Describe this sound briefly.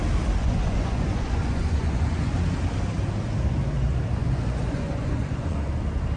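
Road traffic on a wet street: a steady hiss of tyres on wet tarmac with engines passing.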